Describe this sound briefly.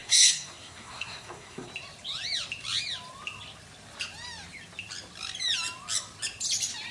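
Birds squawking over and over in short harsh calls, with brief whistled, gliding notes in between.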